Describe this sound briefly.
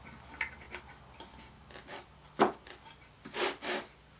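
Wooden sand-casting flask being handled and fitted together on a board: scattered wooden knocks and clicks with small metal clinks from the flask's removable pins.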